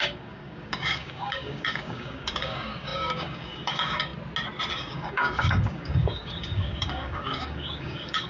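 Metal spoons clinking and scraping against ceramic soup bowls, a string of short sharp clinks.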